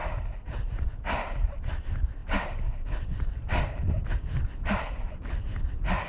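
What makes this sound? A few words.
runner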